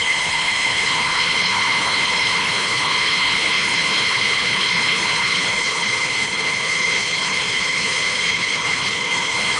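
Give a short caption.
Jet engine idling on the flight line: a steady high-pitched turbine whine over a rushing hiss, holding one pitch throughout.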